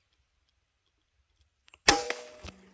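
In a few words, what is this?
rifle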